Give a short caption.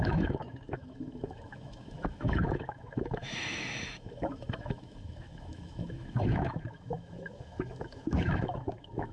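Scuba diver breathing through a regulator underwater.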